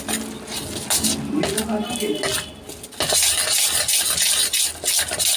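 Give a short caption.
Gram-flour batter being mixed by hand in a steel bowl.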